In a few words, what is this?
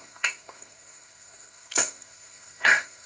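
frying oil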